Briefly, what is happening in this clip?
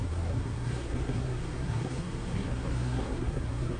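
ATV (quad bike) engine running steadily under way, heard from on board, a low even drone whose pitch shifts a little now and then with the throttle.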